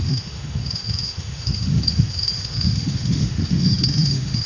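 Insects chirping in a steady, high, pulsing trill, over a low rumbling noise.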